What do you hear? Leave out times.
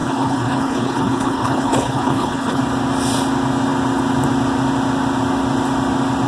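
Blower of a laminar flow hood running steadily: a constant low hum over an even rush of air.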